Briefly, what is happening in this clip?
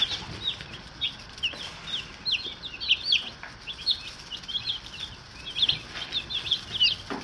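A brood of day-old broiler chicks peeping continuously, a dense chorus of many short, high peeps overlapping one another. A few soft knocks sound now and then.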